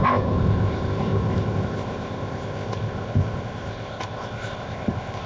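A working dog gives one short, rising bark about half a second in, over a faint steady hum.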